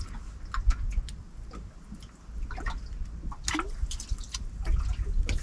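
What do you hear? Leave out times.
Sea water sloshing and slapping against a small fishing boat's hull, with scattered irregular knocks and clicks over an uneven low rumble.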